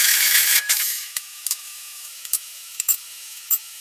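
Horizontal metal-cutting bandsaw hissing through a steel pipe, which stops about a second in. Then a few sharp metal clinks and clanks as the cut pipe lengths are handled.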